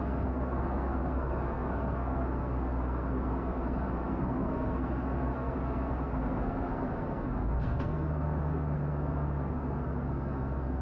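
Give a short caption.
Car driving, heard from inside the cabin: a steady low engine hum and road noise.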